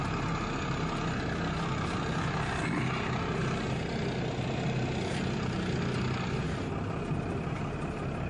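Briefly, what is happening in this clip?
Vehicle engine running steadily while driving slowly, heard from inside the cab.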